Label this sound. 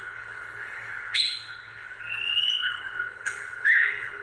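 chirps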